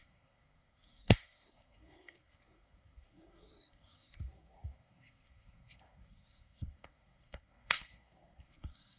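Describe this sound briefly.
Irregular sharp clicks and taps from a smartphone and its small parts being handled by hand.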